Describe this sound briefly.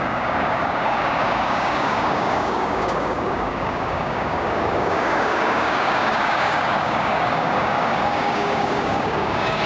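Road traffic of lorries and cars passing below: a steady tyre and engine roar.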